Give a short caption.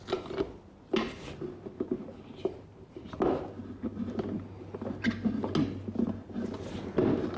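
Steel tire levers clinking and scraping against a motorcycle's spoked wheel rim as the tire bead is pried back on, in irregular metallic clicks and knocks.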